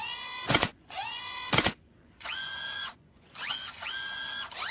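A series of about seven high-pitched squeaks, each lasting under a second with short gaps between them; several slide up in pitch as they begin.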